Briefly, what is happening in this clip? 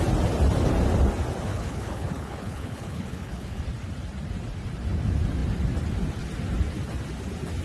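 Heavy, rough surf breaking on a sandy beach.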